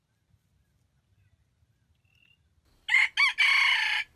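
Red junglefowl rooster crowing once, about three seconds in: two quick notes, a longer held note and a clipped final note, about a second and a half in all.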